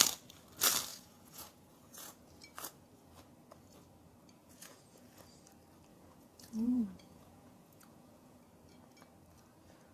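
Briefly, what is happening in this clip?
Close-miked eating of goat satay and rice by hand.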